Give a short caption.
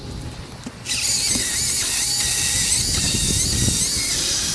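Milwaukee M18 Fuel cordless chainsaw cutting cedar, a high whine that wavers in pitch under load. It runs in long bursts with abrupt stops and restarts as the trigger is released and pulled again, with a few low thumps in between.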